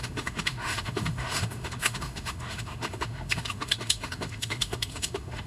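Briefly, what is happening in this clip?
Close-miked chewing of saucy braised meat: a quick, irregular run of wet smacks and clicks from the mouth.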